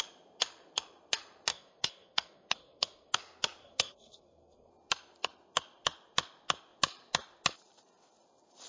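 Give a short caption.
Hatchet chopping into a fallen log.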